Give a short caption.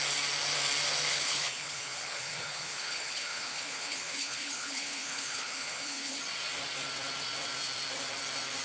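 Angle grinder with an abrasive disc grinding the steel handle of a pair of pruning shears, a steady whine over the scrape of the disc on the metal.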